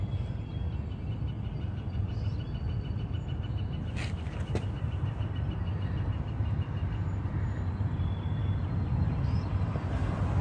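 Outdoor background noise: a steady low rumble with a high, rapid ticking trill from about a second in until about seven seconds in, and two sharp clicks near the middle.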